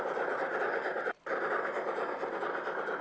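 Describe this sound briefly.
G-scale model steam locomotive hauling a train of open freight wagons along garden railway track, making a steady running noise.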